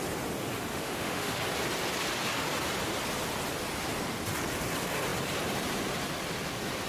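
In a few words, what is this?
ocean waves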